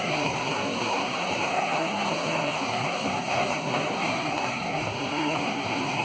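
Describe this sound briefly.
Rough sea surf breaking onto a rocky shore: a steady, loud rush of churning water.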